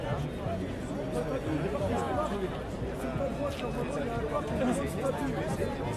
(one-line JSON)
{"title": "Cr Victor Hugo, Saint-Étienne, France - St-Etienne (42000)", "date": "2018-12-08 14:00:00", "description": "St-Etienne (42000)\nManifestation des \"Gilets Jaunes\"", "latitude": "45.43", "longitude": "4.39", "altitude": "536", "timezone": "Europe/Paris"}